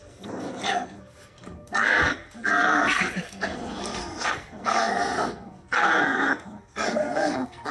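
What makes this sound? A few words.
puppy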